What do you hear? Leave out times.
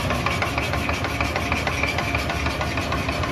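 Lexus RX350 KYB front air strut cycled on a shock dynamometer bench, knocking repeatedly as it strokes, over the bench's steady running hum. The knock comes from the damper having lost oil past its oil seal, so the piston works on air instead of oil at part of its stroke.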